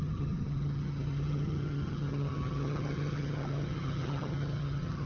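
Suzuki motorcycle engine running steadily at cruising speed, with wind and road noise.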